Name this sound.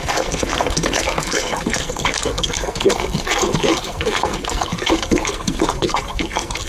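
rooster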